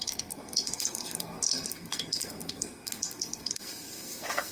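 Hot coconut oil crackling and spitting in a nonstick frying pan as a scoop of banana-moringa fritter batter goes in. There is one sharp knock near the end, after which the crackle settles into a smoother, steady sizzle.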